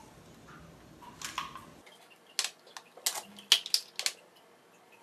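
White plastic measuring cups and spoons clicking and clattering against each other and the tabletop: a scatter of sharp, separate clicks, thickest about halfway through.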